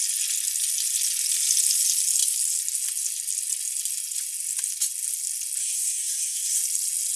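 Battered fish fillets deep-frying rapidly in hot oil, near 190°C: a steady sizzling hiss with a few faint crackles. This is the second, crisping fry of the battered fish.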